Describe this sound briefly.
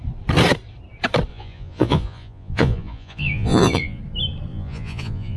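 Mortar hoe working wet mortar in a plastic wheelbarrow.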